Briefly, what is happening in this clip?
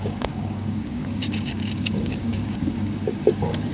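A small pet rodent scrabbling about in hay and fabric cage bedding: faint rustles and scattered light clicks.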